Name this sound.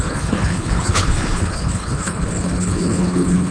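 cricket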